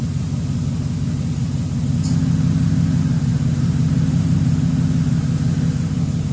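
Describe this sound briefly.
A Ford F-150's 5.4 L Triton V8 idling.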